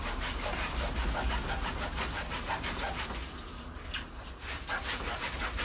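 A blade sawing back and forth through the woody stem of a tall potted plant, in quick repeated strokes, several a second.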